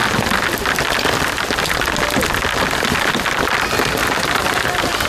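Heavy rain pouring steadily onto a wet wooden deck, a dense hiss with many close, sharp drop strikes.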